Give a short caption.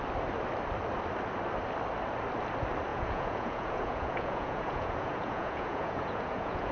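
Steady rush of river water flowing past a stony bank, with two brief low buffets of wind on the microphone.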